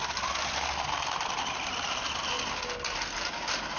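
Toy quad bike running across block paving: its small electric motor whirring and its plastic wheels rattling over the bricks, with a few sharp clicks.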